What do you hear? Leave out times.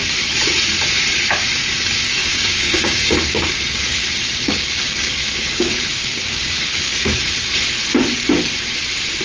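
Ground beef sizzling as it fries in a little oil in a skillet, with scattered scrapes and knocks of a spoon stirring and breaking up the meat against the pan.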